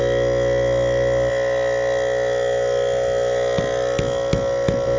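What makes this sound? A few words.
air compressor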